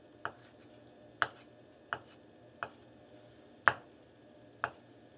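Kitchen knife slicing through peeled hard-boiled eggs and knocking against a wooden cutting board: six sharp taps, roughly one a second, the loudest about three and a half seconds in.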